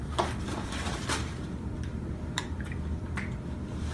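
Paintbrush strokes and dabs on paper, a handful of short, soft strokes over a low steady room hum.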